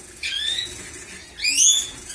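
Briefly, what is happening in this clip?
Canaries bathing in a shallow dish of water: wings flutter and water splashes.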